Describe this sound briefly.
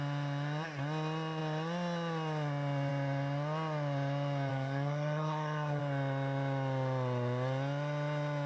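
Two-stroke chainsaw running hard while cutting into the wood of a large rain tree.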